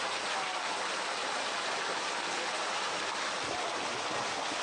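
Water gushing steadily from a pipe in the pool wall, splashing down into the pool in a continuous rush.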